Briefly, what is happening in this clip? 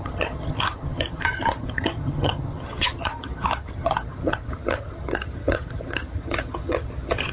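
Close-up chewing of a mouthful of raw, uncooked basmati rice: dense, rapid crunching and cracking of the dry grains between the teeth, going on without a break.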